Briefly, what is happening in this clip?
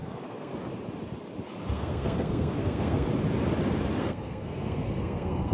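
Surf breaking and washing up a sandy beach, a continuous rushing wash.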